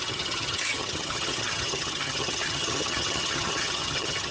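Steady mechanical running noise with faint irregular clicks and one sharper click about half a second in.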